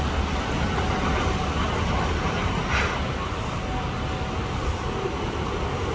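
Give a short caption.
Electric KRL commuter train approaching and pulling into the station, its motor whine falling in pitch as it slows and brakes.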